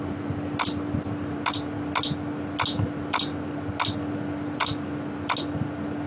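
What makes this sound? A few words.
computer mouse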